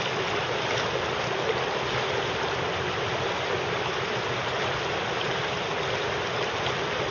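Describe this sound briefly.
Steady rush of flowing river water, an even hiss that holds at the same level throughout.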